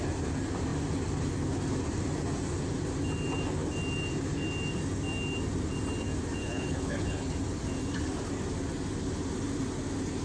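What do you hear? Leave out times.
Siemens Desiro diesel multiple unit idling.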